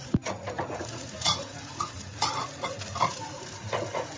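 Appe batter sizzling in oil in the cups of an appe pan, with a spoon clicking and scraping against the pan now and then. There is one sharp click about a third of a second in.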